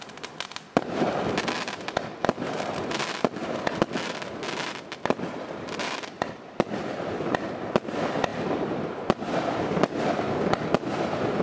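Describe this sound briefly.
A 25-shot, 0.8-inch fireworks cake battery (TKB531 "Мульт 15") firing.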